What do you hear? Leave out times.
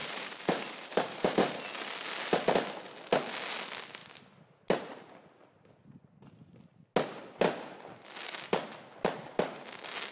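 Private fireworks going off in quick succession: many sharp bangs from bursting shells over continuous crackle.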